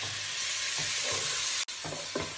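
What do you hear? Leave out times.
Chopped onion and tomato paste sizzling in hot oil in a pan.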